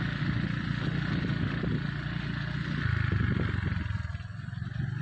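Small motor scooter engine running at low speed, easing off briefly about four seconds in and then picking up again.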